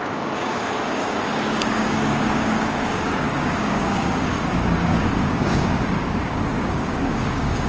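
Steady outdoor rumble of road traffic, with a faint engine hum, growing a little louder over the first half.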